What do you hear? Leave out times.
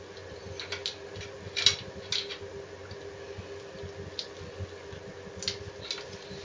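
Metal tools clinking and scraping against the Rieju 125's front brake caliper as the piston is levered back into its bore, in scattered sharp clicks with short pauses between. A steady hum runs underneath.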